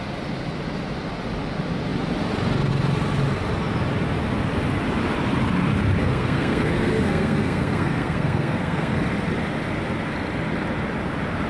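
Steady rumble of passing road traffic, swelling briefly about two and a half seconds in and again about five and a half seconds in.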